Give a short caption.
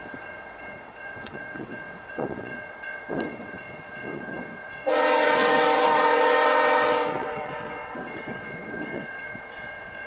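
GE ES44AC diesel locomotive approaching and sounding its chime horn.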